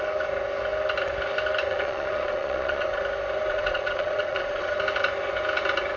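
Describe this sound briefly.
VEVOR electric wire stripper running steadily, its motor and gears making an even mechanical whir with a few faint clicks.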